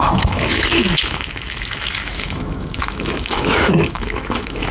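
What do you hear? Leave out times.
Close-miked biting and chewing of crispy-skinned roast pork knuckle (Schweinshaxe): the crackling skin crunches, with wet chewing sounds and irregular crisp clicks all the way through.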